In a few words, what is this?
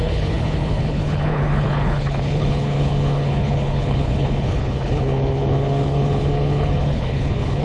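motorcycle engine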